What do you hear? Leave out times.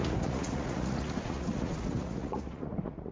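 Thunderstorm.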